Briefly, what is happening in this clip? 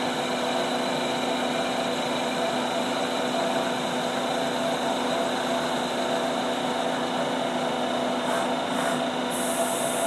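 Ikegai AX25N CNC lathe running with its spindle turning a metal workpiece while the tool takes a power-fed cut: a steady machining noise with a steady motor whine.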